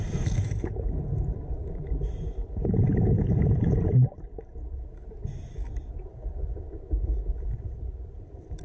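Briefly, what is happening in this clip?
Scuba diver breathing through a regulator underwater.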